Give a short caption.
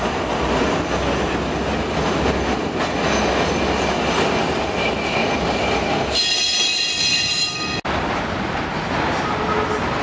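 Heritage electric streetcars running on street track: a steady rumble and clatter of steel wheels on the rails.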